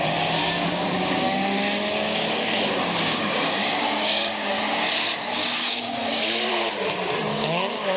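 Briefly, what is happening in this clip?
Two drift cars, one a Nissan Silvia S15, revving hard in a tandem drift, engine pitch repeatedly rising and falling with throttle stabs and gear changes over tyre squeal.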